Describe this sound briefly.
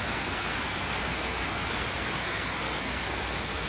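Steady rush of a fast-flowing river's rapids.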